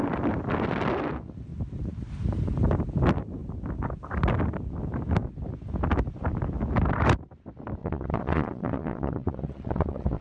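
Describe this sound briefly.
Loud wind noise buffeting the microphone in uneven gusts, with frequent sharp pops where the gusts hit it.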